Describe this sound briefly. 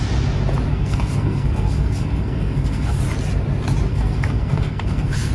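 Stiff paper and cardboard rustling, sliding and flapping as gloved hands handle a box's paper inserts, card and folded booklets, with scattered light clicks and taps, over a steady low hum.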